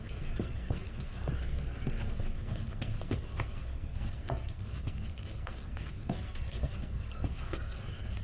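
Green plastic spoon mashing and stirring a crumbly fishing-bait mix in a plastic bowl: irregular clicks and taps of the spoon against the bowl and the grains, the sharpest about four seconds in.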